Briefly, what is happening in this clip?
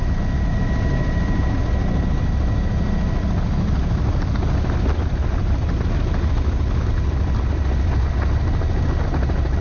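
Helicopter in flight with its doors off, heard from the open cabin: steady loud rotor and engine noise.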